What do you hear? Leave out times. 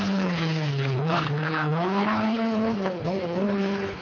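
Rally car engine running hard at high revs.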